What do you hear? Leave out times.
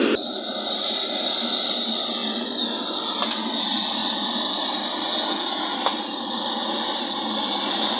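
Brass pressure blowtorch burning with a steady rushing hiss as its flame singes the hair off a goat carcass.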